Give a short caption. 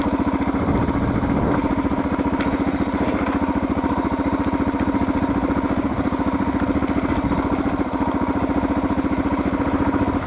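Suzuki DR650's single-cylinder four-stroke engine running as the bike is ridden along a rocky dirt track.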